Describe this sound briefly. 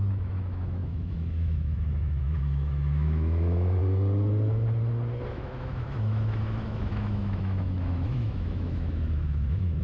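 Motorcycle engine climbing a steep winding road, its pitch rising under throttle several times and dropping back at each gear change, with a steady rush of wind.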